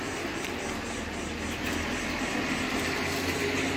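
Steady low background hum and hiss with no distinct event standing out.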